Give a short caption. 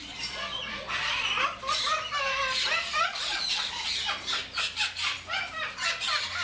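Parrots chattering and squawking, a dense unbroken run of short chirps, squeals, clicks and whistled glides.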